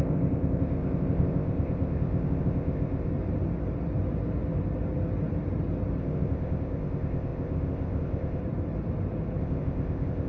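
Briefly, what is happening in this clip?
Steady drone of an Airbus A320neo's engines and rushing air, heard inside the passenger cabin during the climb after takeoff, with a steady hum of a couple of tones running under it.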